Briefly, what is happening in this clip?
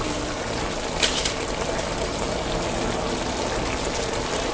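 Chicken jalfrezi gravy simmering faintly in a wok, a steady soft bubbling.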